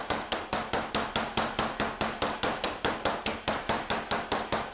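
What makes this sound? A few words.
mold tapping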